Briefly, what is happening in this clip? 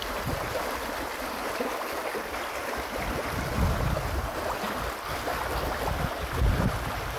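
Spring-fed stream flowing and bubbling steadily over a shallow bed, with gusts of wind buffeting the microphone now and then.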